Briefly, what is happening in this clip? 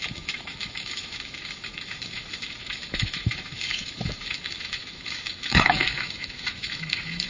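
Underwater sound through a dive camera's housing: faint crackling.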